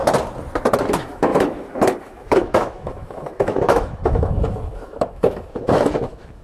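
Inline skates rolling and striking over rough street ground: an uneven run of clacks and knocks, several a second, with wind rumbling on the microphone.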